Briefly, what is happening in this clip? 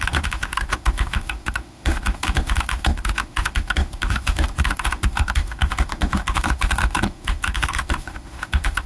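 Continuous typing on a stock NextTime X68 mechanical keyboard with JWK T1 tactile switches and dye-sub PBT Cherry-profile keycaps: a dense run of key clacks, with a few brief pauses.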